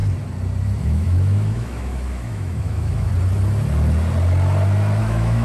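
Honda K20 four-cylinder in a Civic EG running loud under load on a chassis dyno, its revs dipping about one and a half seconds in and then climbing steadily near the end as it pulls in gear.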